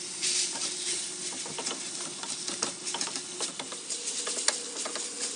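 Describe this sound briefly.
Glass noodles and vegetables sizzling in a hot stainless steel pan, with scattered sharp clicks.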